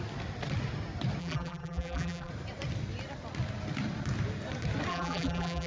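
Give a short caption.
Basketball being dribbled on a hardwood gym floor.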